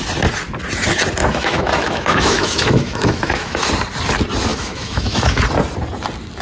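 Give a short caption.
Paper being handled.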